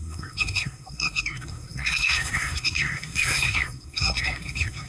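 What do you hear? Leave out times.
Birds calling in repeated runs of quick, chattering notes that come and go.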